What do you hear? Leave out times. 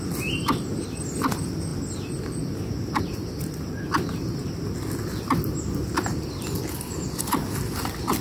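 Irregular soft ticks and scuffs of plastic sandals stepping on dry ground, twigs and dead leaves.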